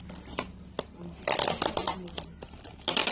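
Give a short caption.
Plastic mailer bag and clear packing tape being pulled and peeled off a cardboard box.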